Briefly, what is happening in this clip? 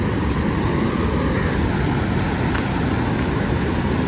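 Steady rushing noise of wind and sea surf at the shore, with wind buffeting the microphone.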